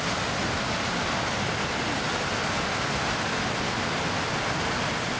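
Waterfall in flood after heavy rainfall, muddy water plunging into a churning pool, giving a steady, unbroken rushing noise.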